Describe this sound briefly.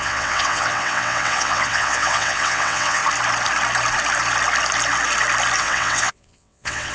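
Fast-flowing flash-flood water rushing strongly, a steady rushing hiss of current.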